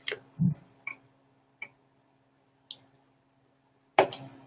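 A few faint, scattered clicks and ticks over a low steady hum, with a short low thump about half a second in and a brief louder burst of noise near the end.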